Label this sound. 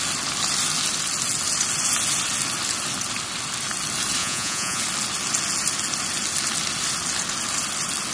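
frying oil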